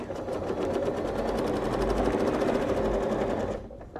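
Home sewing machine stitching steadily at speed, its needle going in a rapid, even rhythm as it quilts an arc along a ruler, then stopping shortly before the end.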